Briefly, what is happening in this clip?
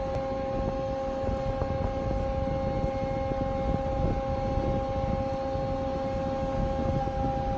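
Large industrial band saw, an Ocean Terminator dual-mitering model, running: a steady low hum with a steady two-note whine over it.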